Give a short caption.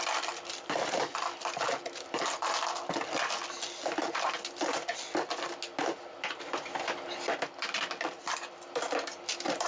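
Plastic toy belts and gadgets clattering and knocking as they are set and shuffled into a cardboard box: irregular clicks and knocks throughout, over a faint steady hum.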